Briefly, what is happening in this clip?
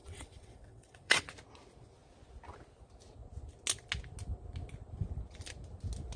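Wind rumbling on the microphone, with scattered sharp clicks and knocks from a plastic blister pack and metal pellet tins being handled on a steel table.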